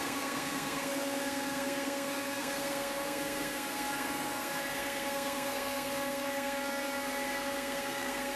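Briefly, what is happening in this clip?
HQ-90 single-screw plastic pelletizing line running: a steady machine drone with several steady whining tones, from the extruder and the ring blowers that carry and dry the pellets.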